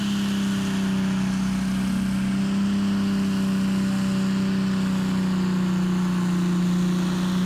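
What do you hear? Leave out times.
Diesel pulling tractor's engine at full throttle, hauling a weight-transfer sled down the track. The loud, steady engine note sags slightly in pitch a couple of times as the sled's load builds.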